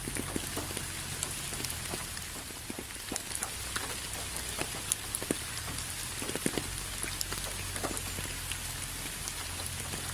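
Steady rain falling, an even hiss with individual drops striking close by at irregular moments.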